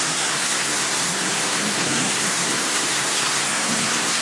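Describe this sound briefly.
Steady rain falling on a lawn, a concrete sidewalk and a puddle, with individual drops ticking sharply here and there.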